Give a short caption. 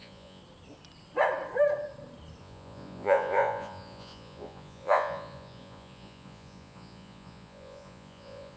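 A short-haired dog barking.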